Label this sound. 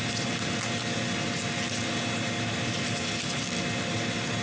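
insect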